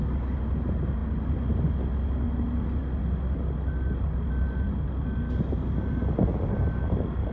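Diesel engine of a Caterpillar wheel loader running with a steady low rumble; about three and a half seconds in, a reversing alarm starts, with evenly spaced single-tone beeps well under a second apart as the loader backs up.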